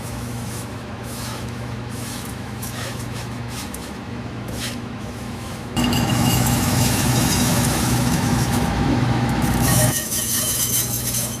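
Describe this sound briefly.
Silicone spatula stirring rolled oats in a nonstick pan: faint scraping and rustling over a steady low hum.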